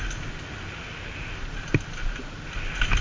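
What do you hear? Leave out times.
Downhill mountain bike running over rough dirt: tyre noise and a steady rattle from the bike, broken by frequent sharp knocks as it hits bumps.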